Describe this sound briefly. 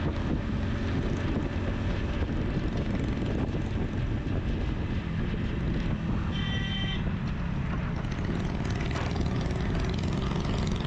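Motorcycle riding along a road, heard from on the bike: a steady engine hum under a constant rush of wind and road noise.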